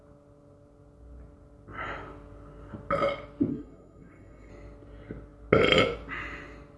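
A man burping several times in short bursts between fast gulps of drink; the loudest burp comes about five and a half seconds in.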